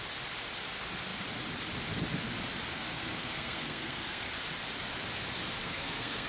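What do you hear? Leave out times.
Heavy rain pouring steadily onto a paved path and a wet wooden porch, with low rumbles of thunder now and then.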